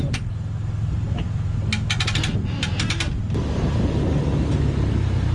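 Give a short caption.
Pickup truck engine idling steadily.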